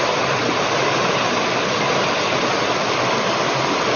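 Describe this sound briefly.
Rushing water of a small rocky stream cascading over stones.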